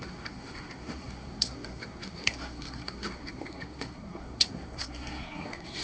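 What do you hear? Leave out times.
Close-miked chewing of braised pork rib meat and kimchi: soft, wet mouth sounds with a few sharp clicks scattered through.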